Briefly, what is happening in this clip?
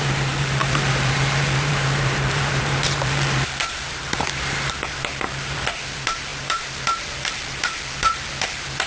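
Batoning with a large fixed-blade survival knife (ST3-F).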